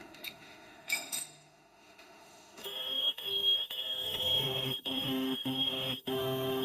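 A couple of sharp metal clinks from a spanner on the horn assembly. Then, about two and a half seconds in, a 20 kHz ultrasonic welding machine gives a loud, steady, high buzzing tone while its test button is held, broken by a few brief dropouts.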